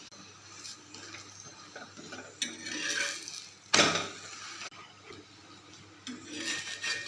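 Steel spatula scraping and tapping on a tawa as a paratha is pressed and lifted to turn it, with one sharp knock about halfway through.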